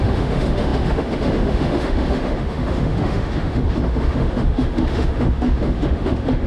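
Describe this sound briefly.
Narrow-gauge steam train rolling along the track, its wheels clicking and clattering steadily over the rail joints.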